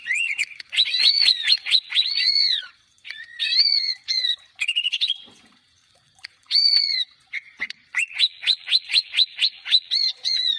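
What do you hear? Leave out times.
Caged cucak ijo (greater green leafbird) singing loudly: phrases of repeated arching whistled notes and fast runs of rapid notes, broken by short pauses.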